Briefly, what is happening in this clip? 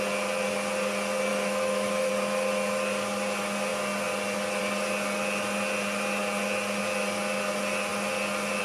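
Stand mixer's motor running at high speed with a steady whine, whisking egg whites to a stiff, shaving-foam-like foam.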